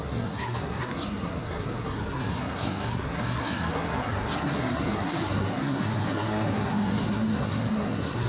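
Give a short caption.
City street ambience.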